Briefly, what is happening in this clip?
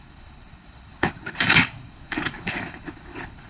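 Light knocks and clinks of metal bar stock being handled on a bench: a brass strip set down and thin silver steel rods picked up. There is a scattered series of short knocks.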